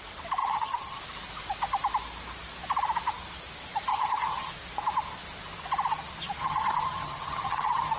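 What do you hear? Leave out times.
Taiwan barbet calling.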